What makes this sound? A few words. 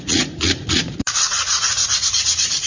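hand sanding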